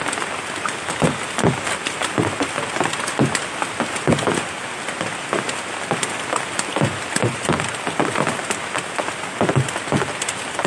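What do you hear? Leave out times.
Raindrops striking a surface.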